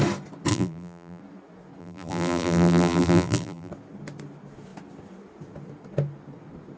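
Sewing machine stitching piping onto a kurta neckline in two short runs: one right at the start and a longer one of about a second and a half near the middle. A few single light clicks fall between the runs.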